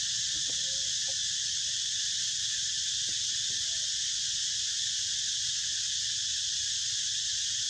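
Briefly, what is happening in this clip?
A steady, unbroken chorus of insects, an even high-pitched drone, with a few faint soft sounds now and then beneath it.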